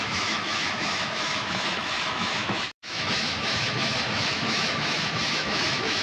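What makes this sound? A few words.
gang saw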